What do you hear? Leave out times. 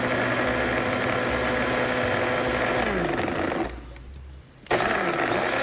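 Countertop electric blender running steadily, churning ice cubes and watermelon chunks with water.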